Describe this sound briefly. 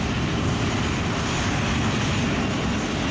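Boeing 737-800's CFM56-7B turbofan engines running at taxi power as the airliner rolls past, a steady jet rumble and hiss.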